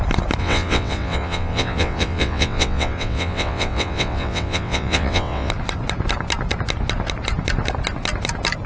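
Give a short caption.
Beach sand scoop being shaken to sift out a target.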